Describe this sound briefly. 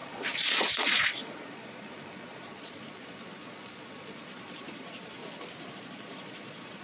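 Fine-tipped uni PIN 01 pigment-ink pen scratching faintly on paper in small strokes as it fills shapes with black.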